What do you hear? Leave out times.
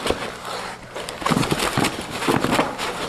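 Packaging being handled: a foam insert, plastic wrapping and a cardboard box rustling and scraping as parts are unpacked, with scattered sharp knocks and clicks.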